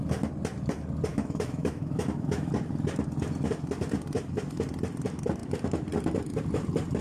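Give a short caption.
Small boat engine running steadily.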